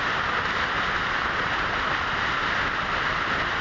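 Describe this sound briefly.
Steady, even rush of road and wind noise from a vehicle cruising at highway speed, with no distinct engine note or separate events.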